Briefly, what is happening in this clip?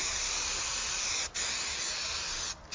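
Adhesive being sprayed in long hissing passes.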